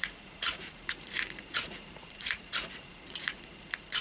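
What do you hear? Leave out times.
Lock pick and tension wrench working the pin stack of a small brass five-pin padlock.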